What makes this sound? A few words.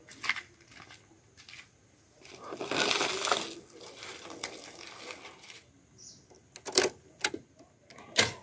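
keys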